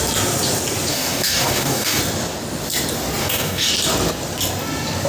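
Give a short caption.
Bare fingers mixing and gathering rice and curry on a steel plate: soft wet squishing and small clicks in a few separate strokes.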